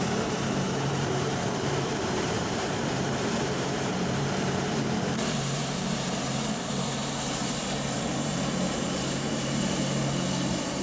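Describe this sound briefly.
Hot-air balloon's propane burner roaring steadily, over a steady low engine drone.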